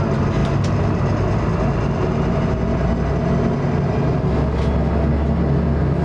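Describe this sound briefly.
Inside a VDL Commander bus on the move: steady engine and drivetrain noise, with the grinding from the rear at speed that the uploader points out.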